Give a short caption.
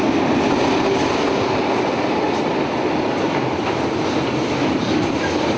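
Freight train hauled by two EMD diesel locomotives crossing a rail bridge.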